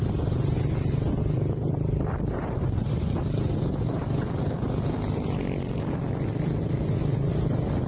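Motorcycle engine running steadily at road speed, with wind and road noise.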